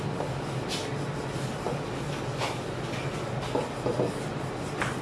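Banana leaf rustling and crinkling softly as it is handled and passed over a gas burner flame to wilt it and make it pliable for folding. A few louder crinkles stand out over a steady low hum.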